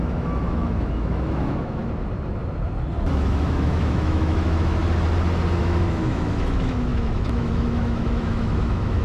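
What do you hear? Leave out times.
Inside a city bus on the move: the diesel engine and road noise run steadily.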